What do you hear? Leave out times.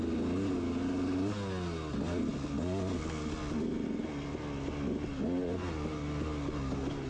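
Dirt bike engine under way on a trail, its pitch rising and falling continually as the throttle is worked on and off.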